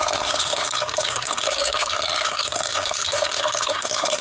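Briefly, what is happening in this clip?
Tap water running in a thin steady stream into a bowl of dry pinto beans, filling the bowl to soak them.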